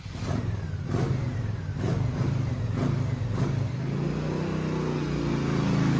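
A motor vehicle engine running, fading in from silence and rising slowly in pitch, with faint regular knocks about every second.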